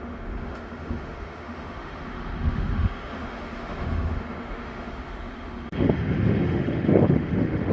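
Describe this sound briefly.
M270 Multiple Launch Rocket System's tracked launcher with its diesel engine running, a steady hum with low rumbles.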